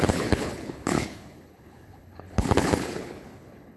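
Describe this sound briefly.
A 120-shot firework cake firing.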